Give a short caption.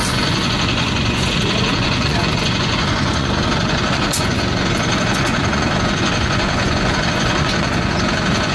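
A mobile crane's engine running steadily under load, holding a suspended steel rebar cage.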